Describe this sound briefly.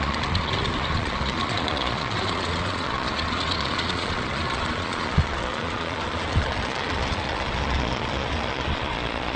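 HO-scale model freight train rolling along the layout track.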